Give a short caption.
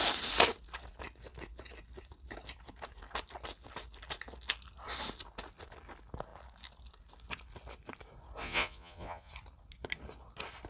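Close-miked eating sounds of a man with a mouthful of spicy stir-fried instant noodles: steady wet chewing and smacking clicks, broken by several louder short slurps as he sucks noodles in off the plate.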